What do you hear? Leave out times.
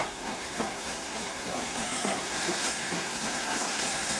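Steam-hauled train moving through, with a steady hiss of steam and wheels clicking over the rail joints.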